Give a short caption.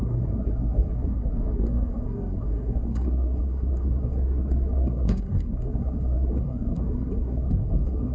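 Steady low rumble of road and engine noise heard from inside a moving car, with a few faint clicks.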